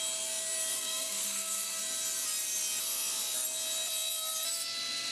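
Table saw running while ripping along the edge of a wooden plank: a steady saw whine with the noise of the blade cutting wood, its pitch rising slightly near the end.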